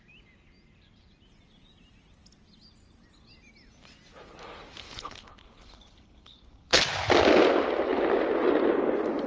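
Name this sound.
shotgun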